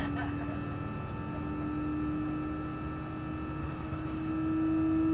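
Rolls-Royce AE 3007A turbofan on an Embraer 145 spooling up during engine start: a low whine rises slowly in pitch over a steady higher hum and a low rumble, and grows louder near the end.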